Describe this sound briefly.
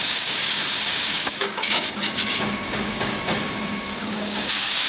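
CNC plasma torch cutting a metal pipe on a rotary chuck.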